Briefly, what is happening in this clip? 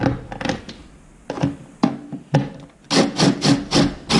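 Cordless drill and hands working the screws and sheet-metal cabinet of a PTAC unit.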